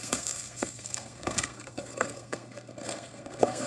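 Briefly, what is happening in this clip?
Plastic trading-card pack wrappers crinkling as they are handled, with irregular sharp clicks and crackles.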